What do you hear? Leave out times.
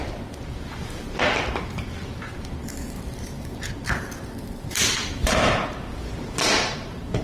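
Scissors cutting strips of pulled sugar, six crisp snips at irregular intervals.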